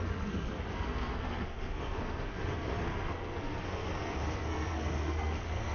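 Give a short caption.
Heavy truck engine running steadily, a constant low hum under a rattling haze.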